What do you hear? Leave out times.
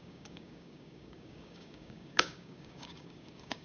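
Sharp cracks and pops as a plastic plate mould is bent to release a cured fiberglass-epoxy part, with some crinkling of the vacuum bag plastic.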